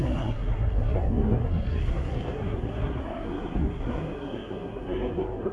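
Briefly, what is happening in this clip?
Wind buffeting an action camera's microphone as a snowboard rides down a powder slope.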